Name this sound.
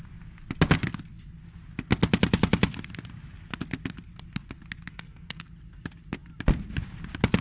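machine gun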